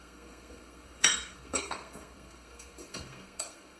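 Kitchenware clinking against a stainless steel frying pan as spices are tipped in from a small bowl and stirred with a spatula: one sharp ringing clink a little over a second in, then several lighter clicks.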